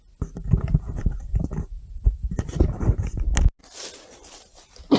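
Rustling and irregular low thumps of a body-worn camera being handled and rubbed against clothing, cutting off abruptly about three and a half seconds in. Then a faint rustle of footsteps through grass, and a brief voice sound near the end.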